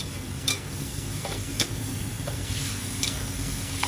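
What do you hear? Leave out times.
Chicken and vegetables sizzling in a steel wok as a metal spatula scrapes the pan and strikes it in sharp clanks.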